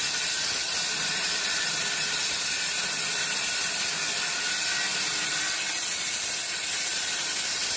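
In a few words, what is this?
circular saw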